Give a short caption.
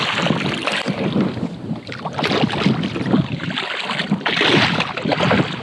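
Hooked redfish thrashing and splashing at the water's surface right beside a kayak, in several bursts.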